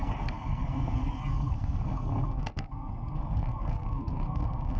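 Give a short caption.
Wind buffeting and road rumble on a bicycle-mounted action camera riding at race speed in a pack of road bikes: a loud, steady low rumble, with scattered sharp clicks from jolts in the road.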